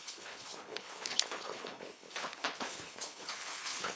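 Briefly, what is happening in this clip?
Three-week-old French bulldog puppies playing and wrestling, making small whimpers and squeaks over a patter of paws and claws on a tiled floor.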